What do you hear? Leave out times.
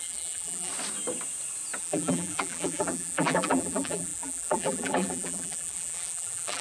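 Wooden knocks and rattles from a slat gate being handled and shut and a hoe being set down and picked up, with steps on dry leaves.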